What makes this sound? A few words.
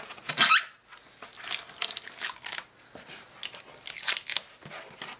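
peeling rubber coating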